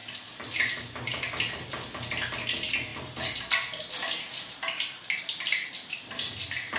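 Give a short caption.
Boondi (drops of gram-flour batter) frying in hot oil in a karahi: a steady, dense sizzle and crackle, with occasional knocks and scrapes of a metal skimmer against the pan.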